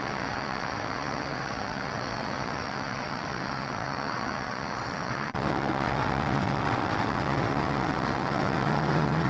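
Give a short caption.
Steady outdoor background noise.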